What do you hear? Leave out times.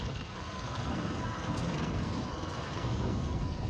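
Passenger train and its diesel locomotive running along the track: a steady rumble of engine and wheels with a faint steady whine, and scattered sharp clicks as the wheels cross rail joints and points.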